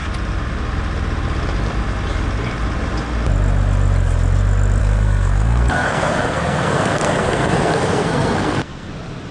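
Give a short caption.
4x4 vehicles driving.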